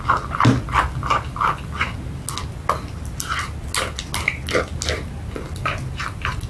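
Glue-based slime being stirred in a ceramic bowl with a plastic spoon: faint, irregular sticky clicks and squelches, a few a second, as the mixture begins to come together.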